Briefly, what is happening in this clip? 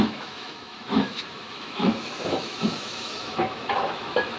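Steam train on the move.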